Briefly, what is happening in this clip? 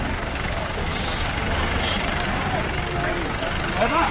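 Engine of a police jeep running at low speed close by, a steady low rumble.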